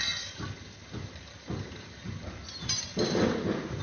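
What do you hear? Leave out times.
Household background noise.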